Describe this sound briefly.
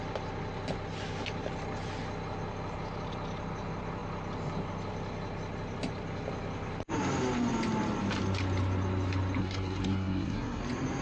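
Garbage truck engine idling steadily, heard from inside the cab.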